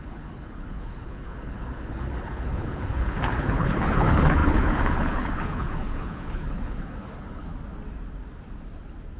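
A motor vehicle passing close by: its noise swells to a peak about halfway through and then fades away, over steady street background noise.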